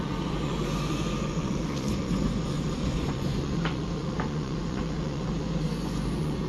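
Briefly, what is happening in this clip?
JCB 3DX backhoe loader's diesel engine running steadily under hydraulic load as the backhoe arm swings, dumps and digs.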